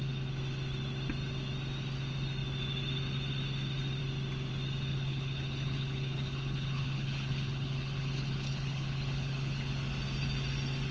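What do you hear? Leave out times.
Light helicopter's engine and rotor heard from inside the cabin in flight: a steady low drone with a thin high whine above it that drifts slightly in pitch.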